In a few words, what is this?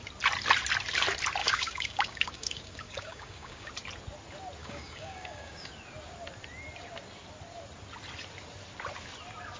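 water splashing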